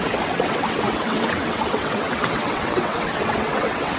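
Small mountain creek running over rocks, a steady even trickle and rush of water. A faint short tap comes near the end.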